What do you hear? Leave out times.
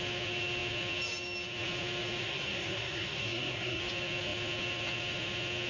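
Table saw running at speed with a steady hum, during cross-cutting of walnut.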